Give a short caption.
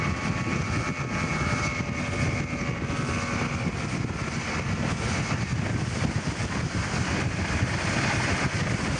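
Wind buffeting the microphone over rushing water.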